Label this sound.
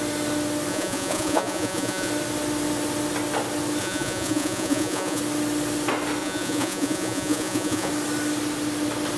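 rivet gun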